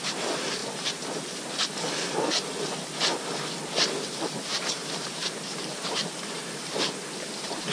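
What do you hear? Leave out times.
Footsteps of hikers walking on a muddy, leaf-covered forest trail.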